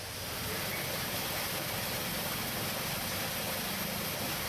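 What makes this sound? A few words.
rushing noise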